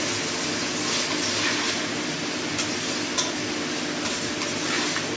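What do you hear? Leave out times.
Fusilli pasta being stirred through a sizzling sauce in a hot pot, with a steady hiss throughout. The spoon knocks lightly against the pot a few times.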